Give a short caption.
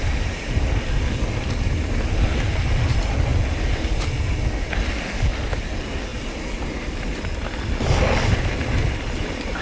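Wind buffeting the action camera's microphone and mountain-bike tyres rolling over dirt singletrack at speed, a steady rushing noise with scattered light clicks and rattles from the bike.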